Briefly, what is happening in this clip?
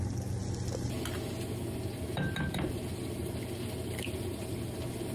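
Food sizzling steadily in a frying pan.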